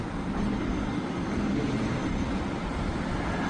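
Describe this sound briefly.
A motor vehicle approaching and passing close by.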